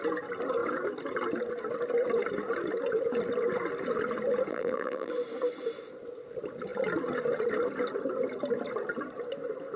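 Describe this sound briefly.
Scuba regulator breathing heard underwater: long gurgling bubble exhalations alternating with short hissing inhalations, about four breaths.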